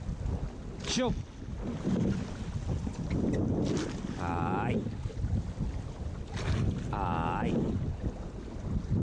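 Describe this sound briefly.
Crew rowing a llaut at a steady stroke.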